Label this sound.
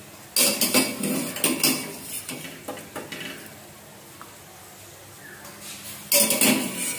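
skimmer and pot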